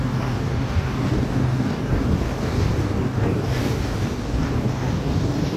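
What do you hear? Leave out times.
Wind buffeting the microphone and water rushing along the hull of a motor yacht under way, over a steady low engine hum.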